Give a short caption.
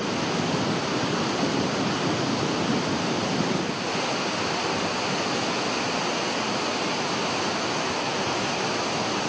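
Rushing floodwater of a river in spate.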